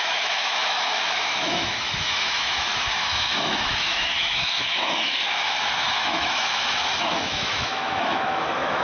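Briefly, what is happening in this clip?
Two steam locomotives, double-headed, approaching under steam with a loud steady hiss of escaping steam.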